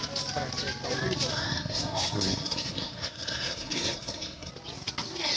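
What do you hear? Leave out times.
Men's voices talking and calling out over a low steady hum, with a few sharp knocks.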